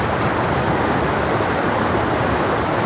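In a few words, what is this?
stream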